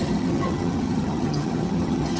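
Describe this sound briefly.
A handful of sharp clinks of metal kitchenware and containers being handled, over a steady low kitchen hum.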